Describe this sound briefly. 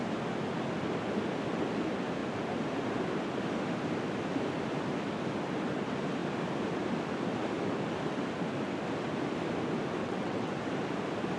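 Flood-swollen brook rushing through whitewater rapids after a thaw and downpour: a loud, steady rush of fast water.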